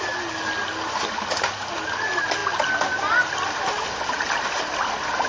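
Shallow stream water running and splashing steadily, with faint voices in the background.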